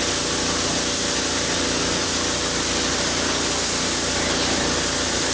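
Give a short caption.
Pressure washer spraying water onto a concrete patio through a water broom and wand: a steady hiss of water jets hitting the slab over the even drone of the pressure washer's motor.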